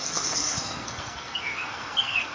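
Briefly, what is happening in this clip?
Songbirds singing in short, repeated chirping phrases, several overlapping, over a steady outdoor background hiss.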